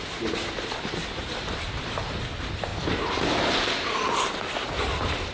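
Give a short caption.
Heavy strongman implements, a sandbag and a steel beer keg, being gripped, lifted and set down on a concrete floor, with about half a dozen sharp thuds spread through, in a large echoing warehouse. Shouted voices come and go over it.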